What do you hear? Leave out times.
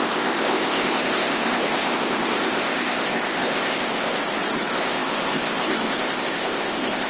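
Waterfall: a steady, even rush of falling water, with little deep rumble.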